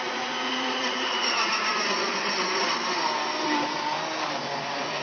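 Countertop electric blender running steadily, mixing strawberries, bananas and yogurt into a smoothie, its motor pitch wavering slightly as it works through the fruit.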